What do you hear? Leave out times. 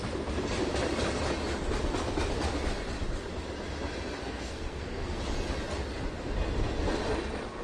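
Diesel freight locomotive passing close with a deep engine rumble. A string of freight cars follows, rolling by with wheels clacking over the rail joints.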